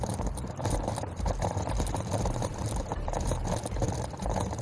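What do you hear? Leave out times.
Bicycle rolling over cobblestones, a dense rattling and rolling noise picked up by a camera mounted on the handlebar.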